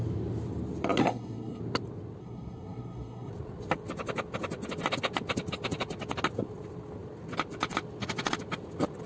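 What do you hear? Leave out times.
A kitchen knife on a wooden chopping board, slicing raw Kerala banana.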